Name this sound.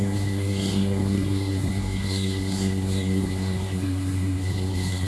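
motor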